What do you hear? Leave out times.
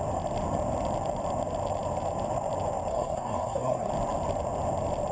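Steady rush of wind buffeting a handlebar-mounted camera on a road bike descending at speed.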